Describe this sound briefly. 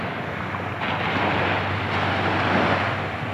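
Small waves washing onto a sandy beach.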